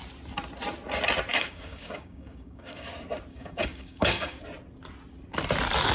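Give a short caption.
A deck of tarot cards being shuffled by hand: irregular bursts of cards rustling and flicking against each other, with a few sharp clicks in between.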